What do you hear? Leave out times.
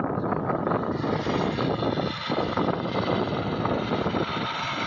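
Engines of off-road 4x4 vehicles running and revving as they climb over a dirt mound. The sound is loud and dense, easing off briefly a few times.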